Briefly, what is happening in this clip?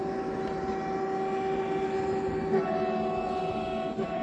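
Model electric locomotive of the ES64U2 type running along the layout track.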